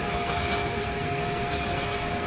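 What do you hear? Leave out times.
Graphite pencil scratching on drawing paper in short, irregular sketching strokes, faint, over a steady two-tone hum.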